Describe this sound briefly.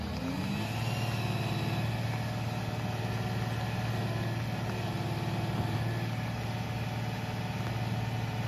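John Deere 850K crawler dozer's diesel engine running steadily.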